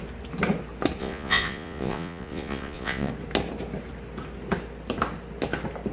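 Frozen meatballs being stirred through a thick soup mixture in a large stainless steel bowl: irregular clacks and knocks of the meatballs and the stirring utensil against the metal, about one or two a second.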